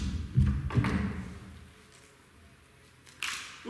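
Thumps and rustling from close handling of a microphone, loudest in the first second and a half, with a short, brighter rustle near the end.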